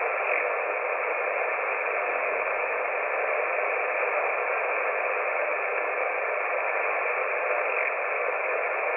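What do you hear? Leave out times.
Steady static hiss from a CB radio receiver on the 11-metre band, with no station coming through.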